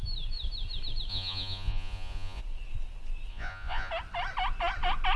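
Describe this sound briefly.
Wild turkeys gobbling.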